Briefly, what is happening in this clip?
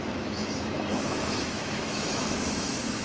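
Freight train cars rolling steadily past on the rails, with faint wheel squeal now and then.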